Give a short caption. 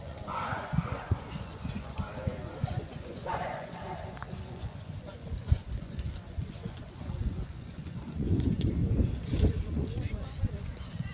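A ridden horse's hooves clip-clopping on a gravel path.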